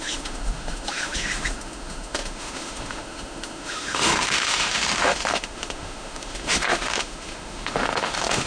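Water splashing and sloshing in an ice-fishing hole in several irregular bursts as a hooked lake trout is played at the hole and landed.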